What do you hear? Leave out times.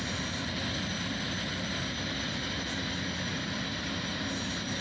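Jetfoil's gas turbines running with a steady high whine over a deep, even rumble.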